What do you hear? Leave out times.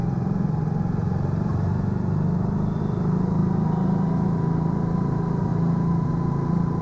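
A motorbike's engine running at a steady low speed as it rides along a narrow street.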